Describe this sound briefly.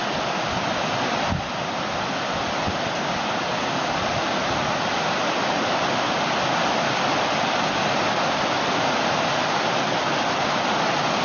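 Whitewater mountain stream rushing over rocks, a steady, even wash of water noise.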